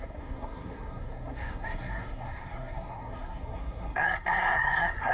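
A young rooster crowing once, a loud, broken, squeaky crow lasting about a second and a half near the end. Fainter bird calls come about one and a half seconds in.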